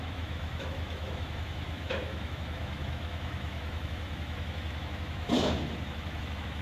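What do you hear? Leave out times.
Propane forklift engine running steadily with a low, pulsing hum.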